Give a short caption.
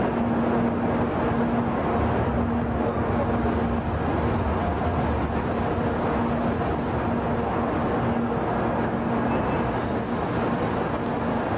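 A 700 series Shinkansen train pulling into the platform and slowing to a stop: a steady running noise of wheels and traction equipment.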